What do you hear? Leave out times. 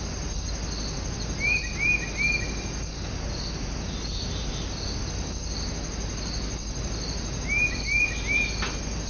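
Woodland ambience: a steady high chirring with faint regular pulses, insect-like.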